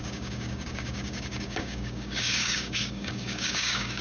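Crayon rubbing on paper in short scratchy strokes: two bursts of coloring in the second half, after a single sharp click a little under two seconds in.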